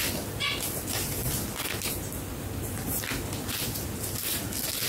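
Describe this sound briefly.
Small clear plastic zip bags of round diamond-painting drills being handled: faint, short crinkles and rustles of the plastic, several times over.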